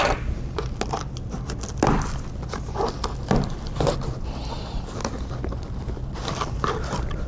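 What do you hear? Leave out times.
A taped cardboard box being opened by hand: tape and cardboard tearing and scraping in short rasps.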